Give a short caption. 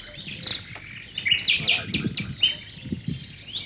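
Songbirds chirping and singing over and over, with short chirps and buzzy trills repeating, and low muffled rumbles now and then underneath.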